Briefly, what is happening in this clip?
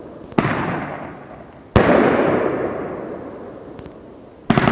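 Firehawk 'War of Willows' 500-gram fireworks cake shells firing and bursting.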